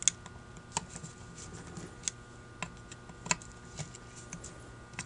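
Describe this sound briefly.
Irregular small sharp clicks and ticks of a screwdriver working the small screws of a Holley 1904 carburetor, snugging them down.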